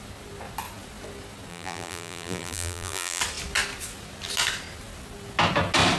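Crayons clicking and rattling against one another in their box as a hand rummages through it, a run of short knocks and clatters starting about a third of the way in.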